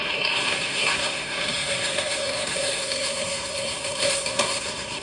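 Bandsaw fitted with an aluminum-cutting blade sawing through aluminum stock: a steady whine over the hiss of the cut, with a couple of sharp clicks near the end.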